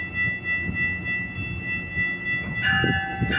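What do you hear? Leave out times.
Metrolink commuter train standing at a platform with a low steady rumble and a steady high-pitched tone.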